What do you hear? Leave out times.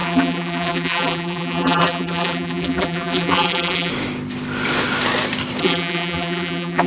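Gloved hands forcing a tight rubber bottom radiator hose onto its radiator outlet: irregular rubbing, scraping and crackling with clothing rustle and a few sharp clicks.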